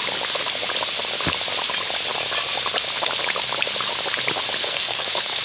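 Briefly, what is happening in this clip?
Cheese-filled dumplings frying in hot oil.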